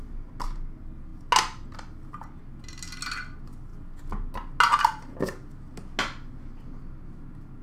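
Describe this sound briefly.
Cardboard box and packaging being opened and handled.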